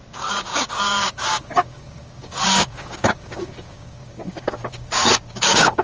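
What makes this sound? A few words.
cordless drill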